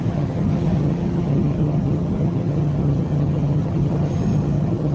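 Tatra T6A5 tram running along the track, heard from inside the passenger cabin: a steady low rumble of wheels on rails and running gear. A brief faint high squeal comes about four seconds in as the tram takes a curve.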